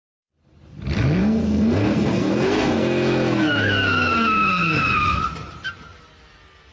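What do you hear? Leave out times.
Car engine revving up and down, with a tyre squeal as the revs fall.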